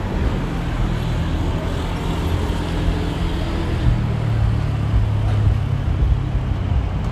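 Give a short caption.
Street traffic.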